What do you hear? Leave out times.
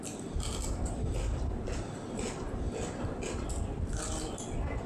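Close mouth sounds of a person eating by hand: wet chewing with irregular lip-smacking clicks.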